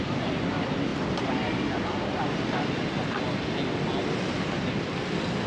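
Steady, even rush of city traffic noise, mostly motorbikes and cars on the surrounding streets.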